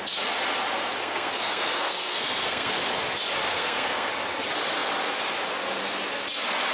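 Pressed steel radiator production line machinery running with a steady noise, overlaid by sharp hisses that start roughly once a second.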